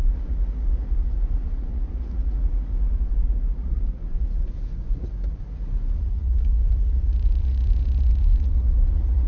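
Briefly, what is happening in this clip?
Car driving at low speed, heard from inside the cabin.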